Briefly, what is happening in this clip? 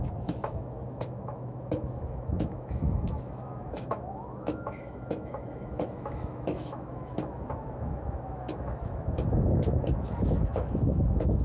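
Charcoal in a barbecue grill crackling and popping as air is blown into it, throwing sparks.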